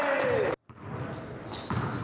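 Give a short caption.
Basketball game sounds in an echoing gym: a ball bouncing on the hardwood as players dribble, sneakers squeaking in short high glides, and players' voices calling out.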